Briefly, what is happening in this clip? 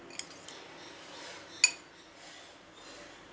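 A metal spoon stirring a chopped vegetable filling in a glass bowl, striking the glass in three sharp clinks.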